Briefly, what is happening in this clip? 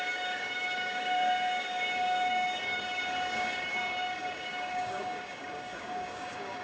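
A DRS Class 88 locomotive passing with a train of car-carrier wagons.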